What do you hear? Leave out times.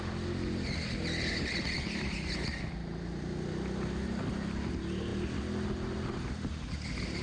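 Go-kart engine running continuously at racing speed, its pitch rising and falling through the laps.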